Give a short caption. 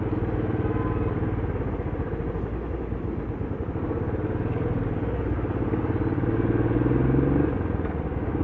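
Motorcycle engine running under way with road noise.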